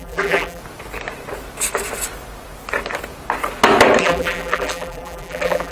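Irregular scrapes, rustles and knocks as a hand handles a dusty plastic binder amid rubble on a concrete floor, loudest about three and a half seconds in.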